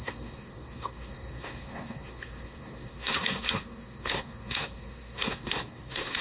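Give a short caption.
Mechanism of a 1960 Olympia SM-4 manual typewriter clicking: a few single clicks spread out.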